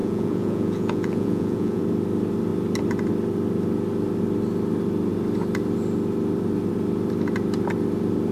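A steady low hum, with a few light clicks of a metal pick and pliers against the plastic recoil starter housing of a string trimmer.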